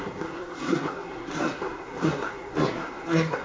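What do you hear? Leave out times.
Fabric scissors cutting through black fabric folded in four layers.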